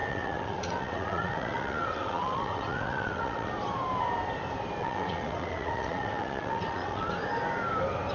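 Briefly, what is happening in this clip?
A wailing siren with its pitch sweeping up and down over and over in overlapping rises and falls. Under it runs a steady low hum.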